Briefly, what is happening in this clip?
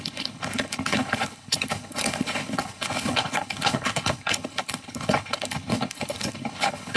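Plastic binder pages and photocard sleeves being handled and turned: soft crinkling rustles and small clicks throughout, with a few sharper taps.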